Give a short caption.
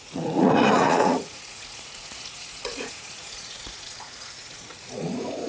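Kitchen work sounds: lemon slices sizzling faintly in a frying pan on a gas hob, two short bursts of water running from the sink tap, and a few sharp clinks and knocks of utensils.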